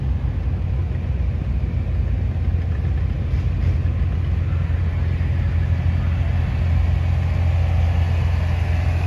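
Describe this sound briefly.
Tractor engines at a tractor pull. First an Oliver Row Crop 66's four-cylinder engine holds a steady note.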